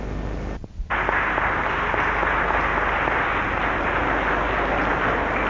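Audience applauding in a sports hall, starting suddenly about half a second in and easing slightly near the end. Before it there is only faint tape hiss.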